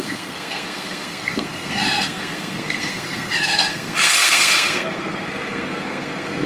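SM42 diesel shunting locomotive rolling slowly with its engine running. Two short, shrill tones sound about one and a half and three and a half seconds in, followed by a loud burst of hiss lasting about half a second.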